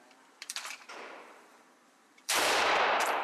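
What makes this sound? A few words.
rifle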